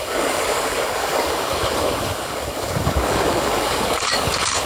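Sea surf washing against a rocky shore, with wind on the microphone. Two brief sharp sounds come close together near the end.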